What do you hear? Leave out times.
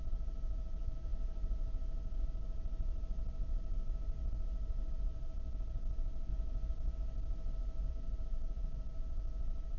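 Helicopter in flight heard from inside the cabin: a loud, steady low rumble from the engine and rotors, with a constant high whine over it.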